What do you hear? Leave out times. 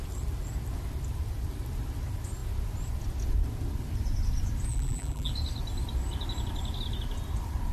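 Water splashing and trickling in many short bursts at the lake's edge as a released carp swims off, over a steady low rumble.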